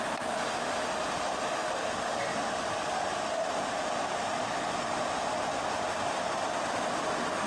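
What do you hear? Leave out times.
Steady mechanical drone of machinery running.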